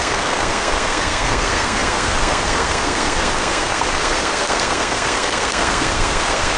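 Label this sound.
water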